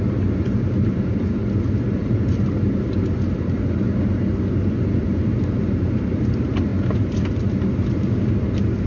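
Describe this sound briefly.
Car driving slowly over a bumpy dirt forest track, heard from inside the cabin: a steady low engine and road rumble, with a few faint clicks and knocks.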